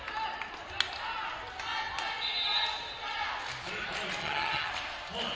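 Players' voices shouting and calling in an echoing gym, with one sharp slap about a second in.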